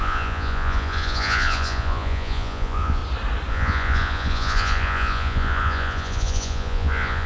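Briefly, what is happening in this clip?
Crows cawing over and over, with a few higher bird chirps and a steady low rumble underneath.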